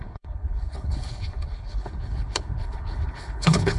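The plastic and rubber air intake tube is worked loose and pulled off the throttle body: rubbing and scraping handling noise with a few sharp clicks, over a low rumble.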